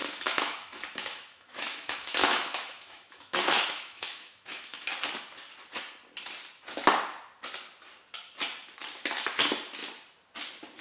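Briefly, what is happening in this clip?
Rubber Cofra thermo boots stamping and grinding on the broken pieces of model toy train houses.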